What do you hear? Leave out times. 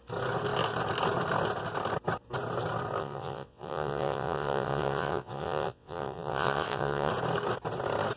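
Scroll saw running steadily, its blade cutting through a thick layered hardwood blank that includes a layer of very hard bloodwood.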